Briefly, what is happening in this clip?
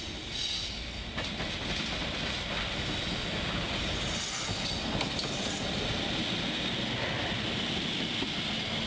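CP 1900-series Alsthom diesel-electric locomotive running light while shunting.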